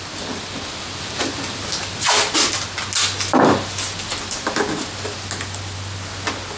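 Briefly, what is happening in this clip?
Hands working on a wooden shelf with blue painter's tape: a few short rips of tape and light taps and clicks.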